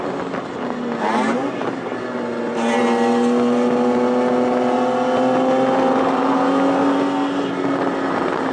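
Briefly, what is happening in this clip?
1973 Datsun 240Z race car's straight-six engine heard from inside the cabin, pulling hard with its pitch climbing slowly.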